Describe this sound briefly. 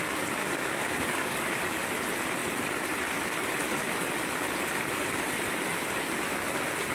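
Heavy rain falling steadily, with runoff from the roof edge pouring in a thick stream onto the ground: an even, unbroken rush of water.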